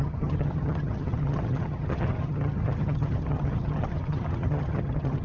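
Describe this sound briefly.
Wind buffeting the microphone of a camera on a car moving at highway speed: a steady, loud, low rumble with no breaks.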